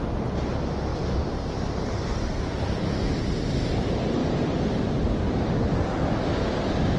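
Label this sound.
ocean surf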